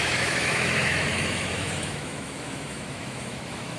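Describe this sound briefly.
Road traffic on a steep climb: diesel trucks and motorcycles passing close, the trucks' engines labouring as they crawl uphill.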